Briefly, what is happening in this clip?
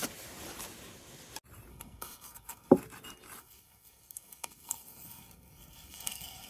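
Food-prep sounds: scattered knocks and clinks of a knife and utensils on a wooden cutting board and against bowls and jars.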